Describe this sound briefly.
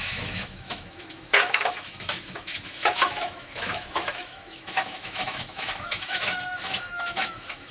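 Wood fire in a clay stove crackling with irregular sharp snaps and pops, with sticks knocked and shifted in the firebox. A steady high insect drone runs underneath.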